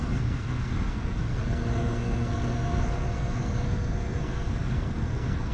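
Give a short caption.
Kawasaki Ninja ZX-6R inline-four engine running under way, over a steady rushing noise. The engine pitch mostly holds level.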